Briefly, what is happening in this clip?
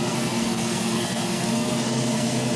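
Fuel-injected car engine idling steadily while it warms up, its fast idle solenoid still engaged.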